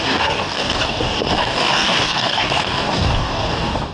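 Footsteps crunching and scuffing over loose stones and gravel in a creek bed, with wind rumbling on the microphone; the sound cuts off suddenly just before the end.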